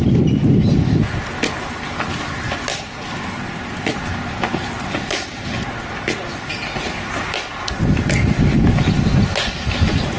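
Wind buffeting the microphone in low gusts at the start and again over the last few seconds. Scattered sharp knocks come at irregular intervals throughout.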